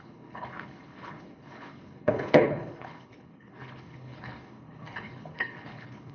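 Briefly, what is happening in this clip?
Hand squishing and rubbing raw chicken pieces in a metal bowl to work in a turmeric, pepper and salt marinade: irregular wet squelching.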